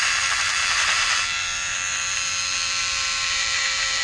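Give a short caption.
Aprilla AHC 5033 rechargeable hair and beard trimmer running on its first speed setting, a steady buzz, as its blade trims mustache hair.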